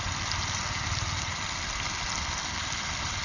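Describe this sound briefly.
Cooking on a portable gas camp stove: a few sharp clatters of utensils.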